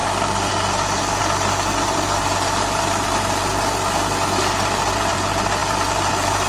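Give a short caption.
Steady hum and fan noise of a CO2 laser marking machine and its fume-extraction blower running while the laser engraves pine wood, with a constant low electrical hum underneath.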